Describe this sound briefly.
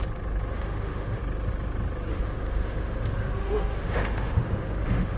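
A car engine idling steadily.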